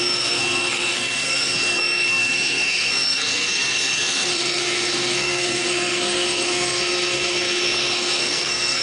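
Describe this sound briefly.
Table saw running and ripping birch plywood into strips, a steady blade hum under the cutting noise.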